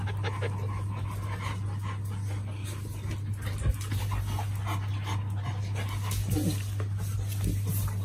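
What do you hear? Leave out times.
Dogs panting.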